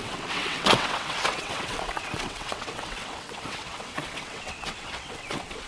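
Footsteps of a person walking over a forest floor littered with sticks and dead leaves: an uneven run of crunches and snaps, the sharpest about half a second in.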